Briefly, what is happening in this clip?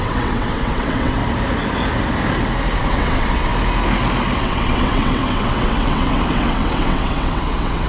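Heavy-haul truck and multi-axle low-loader trailer passing close by: a steady mix of diesel engine running and tyre noise on the road.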